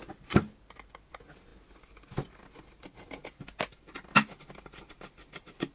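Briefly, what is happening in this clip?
A screwdriver working screws out of the casing of an old Hoover Dustette 2614B handheld vacuum cleaner while the parts are handled and pulled apart: scattered clicks and clinks.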